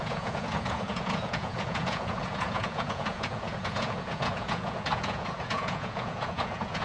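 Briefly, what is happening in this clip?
Narrow-gauge steam train running past.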